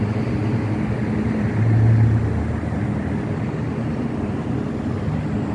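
High-pressure mist fans running: a steady whir of fan blades and motors with a low hum, which swells briefly about one and a half seconds in.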